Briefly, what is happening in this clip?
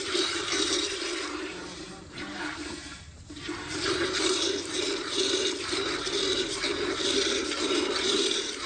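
Cow being milked by hand: streams of milk squirting into an aluminium pail already part-full of milk, making a steady hissing splash.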